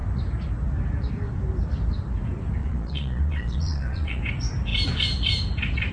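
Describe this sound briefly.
Songbirds chirping in clusters of short, high tweets, over a steady low rumble.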